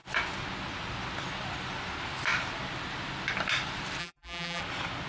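Small red onions being peeled with a kitchen knife on a wooden cutting board: a few sharp clicks and taps of the blade and fingers against the board over a faint steady hiss, with the sound dropping out twice for an instant.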